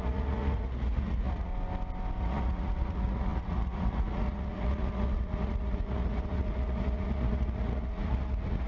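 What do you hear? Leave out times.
2013 Subaru BRZ's 2.0-litre flat-four, breathing through an aftermarket catted unequal-length header and resonated exhaust, heard from inside the cabin under load on track.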